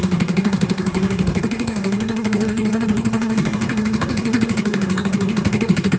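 Yamaha Mio single-cylinder four-stroke scooter engine idling steadily, with an even rapid pulsing chug and no revving.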